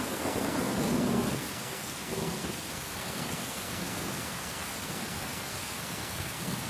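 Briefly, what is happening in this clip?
Steady rain with rolls of thunder.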